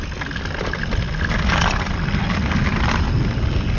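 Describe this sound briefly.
Wind buffeting the microphone and tyres rolling over grass as a mountain bike rides downhill, getting louder as it goes.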